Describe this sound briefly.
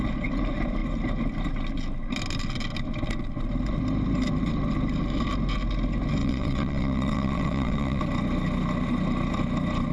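ATV engine running steadily while riding along a dirt track.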